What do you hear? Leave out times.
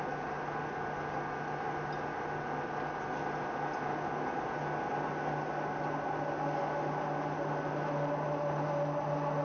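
Fertilizer pellet production machinery running: the electric motors of a pellet mill, its feed conveyor and ball-shaping pans.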